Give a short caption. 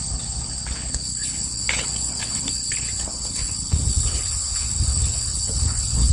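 Insects droning steadily in high continuous tones, with a low fluctuating rumble underneath.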